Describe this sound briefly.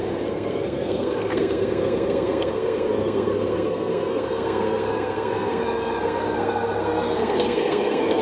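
TRX-4 RC crawler driving over rough trail: its electric motor and gears whine, rising and falling with the throttle, over the scraping and rattling of the truck and tyres on rock and dirt.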